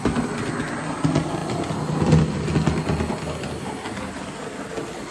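HO-scale Model Power 0-4-0 steam locomotive running on the layout track: a steady low motor hum with light clicking of its wheels over the rails.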